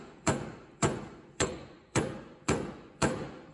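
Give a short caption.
Hammer blows on an Allis-Chalmers D17 tractor's front wheel hub, driving the seized hub off its spindle.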